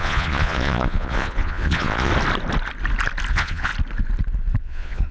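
River rapid whitewater rushing and churning around an action camera that is under the water, with irregular knocks through the noise.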